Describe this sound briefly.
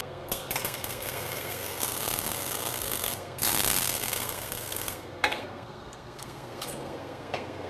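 MIG welder tack-welding steel.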